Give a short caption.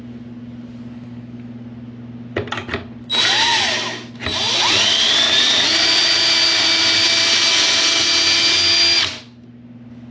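Cordless drill boring a hole for a cabinet handle through a drilling jig's guide into a wooden cabinet door: a short burst.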